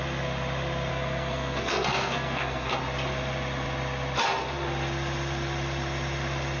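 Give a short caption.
Gehl GE353 mini excavator's 32 hp Yanmar diesel running steadily while the boom, arm and bucket are worked hydraulically, the hydraulic tone shifting as the arm moves.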